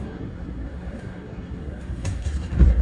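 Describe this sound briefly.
Low, steady rumble of a jet airliner racing down the runway.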